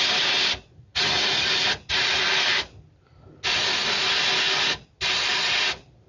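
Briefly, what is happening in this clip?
Abrasive blast-cabinet gun cleaning crankshaft parts.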